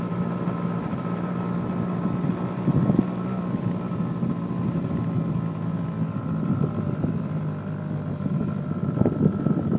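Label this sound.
ATV engine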